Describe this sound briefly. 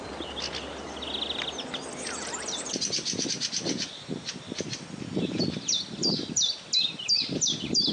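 Several songbirds singing in spring: short trills.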